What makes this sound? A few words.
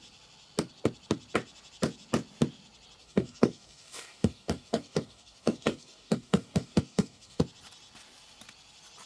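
tile tapping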